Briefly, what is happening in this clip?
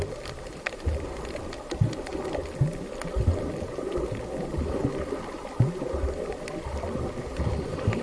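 Muffled underwater sound picked up by an action camera below the surface: a steady water rush with scattered short low thumps and faint clicks.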